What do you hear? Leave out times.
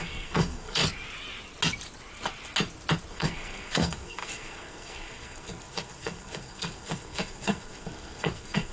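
Gränsfors Bruk Large Swedish Carver axe hewing a split cherry spoon blank held on a chopping stump.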